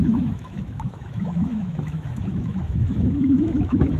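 Wind buffeting the microphone and water sloshing against the hull of a small wooden boat at sea, coming in uneven low gusts.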